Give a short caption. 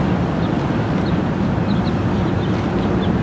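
Loaded trash-train freight cars rolling steadily past on the rails, a continuous rumble with a low hum.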